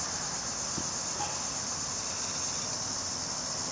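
Steady, high-pitched chorus of insects chirring with a fast pulsing texture.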